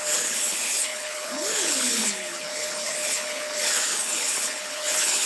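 Vacuum cleaner running with a steady motor whine over loud suction hiss. The hiss surges and eases about once a second as the nozzle is drawn over the cat's fur.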